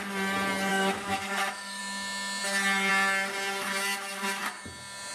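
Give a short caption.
Oscillating multi-tool running, its blade cutting through a plastic bucket with a steady buzz.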